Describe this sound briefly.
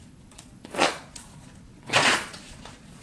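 A tarot deck being shuffled by hand.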